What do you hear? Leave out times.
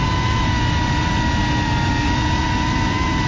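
FPV drone's motors and propellers whining at a steady high pitch over a rushing noise.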